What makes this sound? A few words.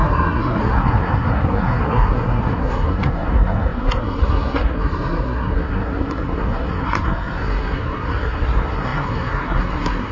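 ambient noise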